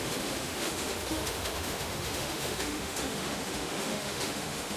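Heavy rain falling: a steady hiss with scattered ticks of individual drops.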